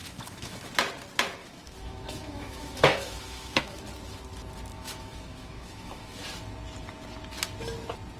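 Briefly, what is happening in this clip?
Scattered light clicks and taps as rice cakes are handled on a plastic-lined metal tray.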